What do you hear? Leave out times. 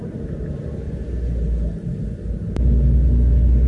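Low steady rumble of a parked vehicle's running engine, heard from inside the cab.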